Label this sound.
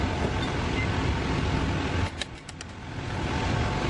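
machinery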